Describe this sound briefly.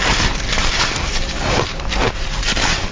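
Irregular crunching of packed shaved ice being bitten and chewed close to the mouth, with crisp crackles as gloved hands squeeze and scoop more ice.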